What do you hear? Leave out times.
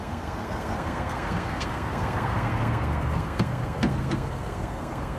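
Street ambience with distant traffic.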